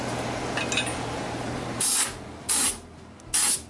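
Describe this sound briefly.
A steady rushing noise with a low hum.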